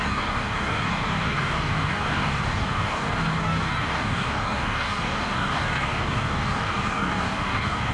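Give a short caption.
A heavy vehicle engine running steadily at idle.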